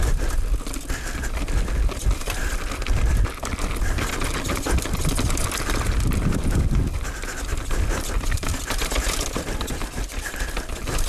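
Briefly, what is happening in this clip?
Canyon Sender downhill mountain bike descending a rocky, rough trail at speed: continuous tyre roar over gravel and stones with frequent clattering knocks from the bike and suspension, under heavy wind rumble on the microphone.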